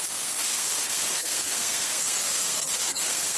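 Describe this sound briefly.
Sullivan Palatek D185PJD diesel air compressor blowing off compressed air in a loud, steady hiss.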